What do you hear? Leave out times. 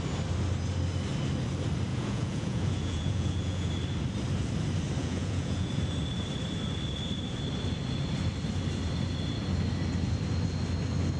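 Container flat wagons of a long freight train rolling past on a curve: a steady rumble of wheels on rail, with wheel flanges squealing on the curve in high, held tones that come and go.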